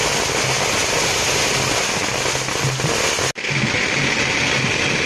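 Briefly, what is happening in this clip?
String of firecrackers going off in a dense, continuous crackle.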